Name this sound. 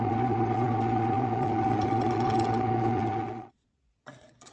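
drill press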